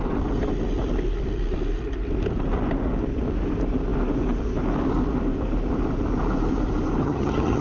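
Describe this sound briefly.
Wind buffeting the camera's microphone on a road bike ridden at speed: a steady low rumble.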